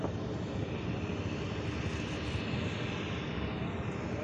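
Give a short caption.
Steady low engine drone that does not change.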